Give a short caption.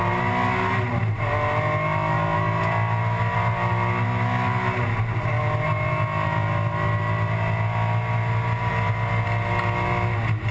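Alfa Romeo 156 GTA race car's 3.2-litre V6 heard from inside the cockpit at racing speed, over a steady low drone.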